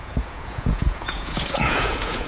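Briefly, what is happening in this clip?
Wheelchair rolling along a paved path.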